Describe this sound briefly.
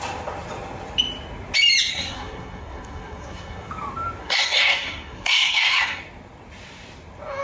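Rose-ringed parakeet calling: a string of short squawks and chirps with pauses between them.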